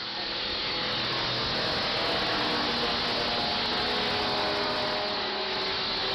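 Several 1960s GT racing cars accelerating past one after another out of a corner. Their engine notes overlap, and the sound builds about half a second in and stays loud as they go by.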